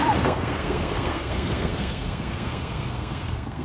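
A sled sliding over crusted snow, a steady scraping hiss that slowly fades as the sled moves away.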